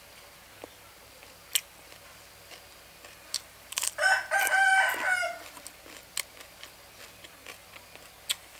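A rooster crows once about four seconds in, a single call of about a second and a half. Scattered small clicks of eating are heard around it.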